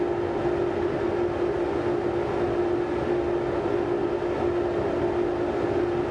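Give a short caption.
Steady drone of the MV Salish Eagle's engines and shipboard machinery heard on deck while the ferry is under way, with a constant mid-pitched hum over it.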